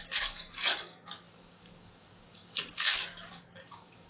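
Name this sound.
card pack wrapper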